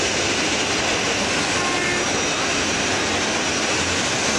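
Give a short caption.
Boeing 737 jet engines running at idle during pushback: a steady, loud noise with a thin high whine.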